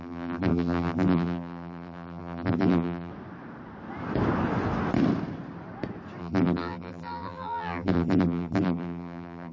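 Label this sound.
fireworks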